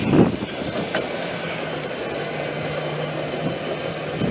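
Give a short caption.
Hi-rail pickup utility truck running along the rails on its guide wheels, with a steady engine hum and three sharp clicks.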